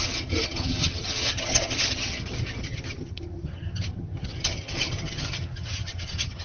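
Heavy stone roller being pulled on a rope over a loose gravel floor, crunching and grinding as it rolls to pack the floor down. Birds coo in the background.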